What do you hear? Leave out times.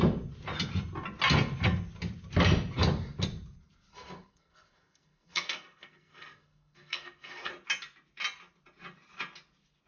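Steel bolts and the steel center section of a Draw-Tite under-bed gooseneck hitch clanking and rattling as they are handled and threaded by hand into the truck frame.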